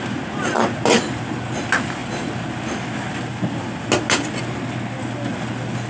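Metal spatula clanking and scraping against a metal wok while turning pieces of eel in sauce: five sharp knocks, two close together about half a second in, one a moment later, and another close pair near the middle, over a low steady hum.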